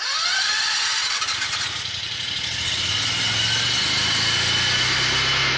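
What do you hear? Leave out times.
Predator generator's engine electric-started on wood gas from the gasifier.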